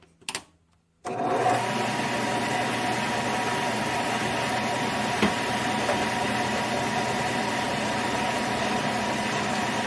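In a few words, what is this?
lathe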